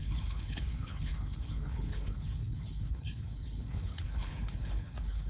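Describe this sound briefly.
A steady high-pitched insect drone, with occasional light knocks and clicks from bamboo poles being handled and fitted together.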